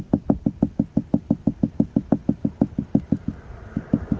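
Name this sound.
windshield tapping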